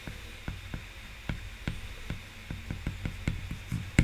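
A stylus tip tapping and scratching on an iPad's glass screen while handwriting a word: a quick, irregular run of light clicks over a faint low hum.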